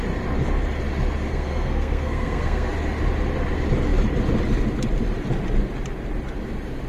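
A car running on the road, a steady engine and road hum with a deeper rumble that eases off about four and a half seconds in, and a few faint clicks.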